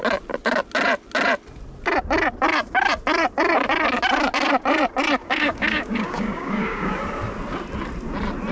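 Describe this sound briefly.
Northern gannets calling in their breeding colony: harsh calls repeated in rapid pulses.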